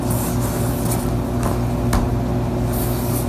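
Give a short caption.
Handling noise of an iPad being turned on a leather swivel case.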